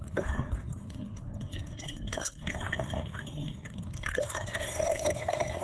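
Water from a garden hose running into a clear plastic jar, splashing and trickling, with a few handling clicks; over the last two seconds a tone in the water sound rises in pitch.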